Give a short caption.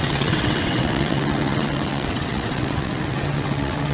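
Utility truck engine idling, a steady low hum with a rattly edge.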